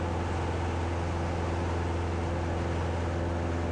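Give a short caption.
Cessna 172's piston engine and propeller running in a steady, unchanging drone.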